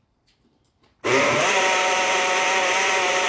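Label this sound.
blender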